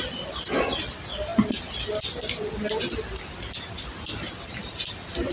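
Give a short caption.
Eating rice by hand: fingers mixing rice with dalma on a steel plate, and chewing with many small clicks, broken by a few short louder rustles.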